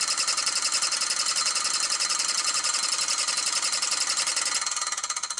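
A small homemade 12-volt DC tabletop air compressor and a Mamod Minor 1 oscillating steam engine running on its air, a fast, even mechanical chatter. About five seconds in, the compressor's power is cut, and the rhythm slows and fades.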